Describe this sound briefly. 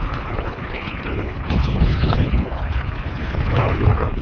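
Mountain bike descending a wet, muddy gravel trail: wind buffeting the action-camera microphone, tyres rolling through wet dirt, and the bike knocking and rattling over bumps.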